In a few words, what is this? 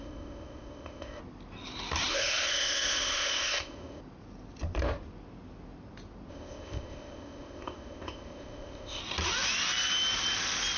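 electric screwdriver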